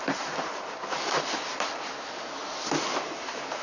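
Large cardboard shipping box being opened by hand: flaps and cardboard being lifted and flexed, with several sharp snaps and clicks.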